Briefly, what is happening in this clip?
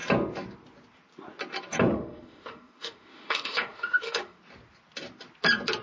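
Screwdriver or pry bar working on the front brake caliper hardware of an M1009 CUCV Blazer: irregular metal knocks, scrapes and clinks, with a handful of sharper strikes and brief ringing, as the caliper spacers are pried out to fit over the mounting boss.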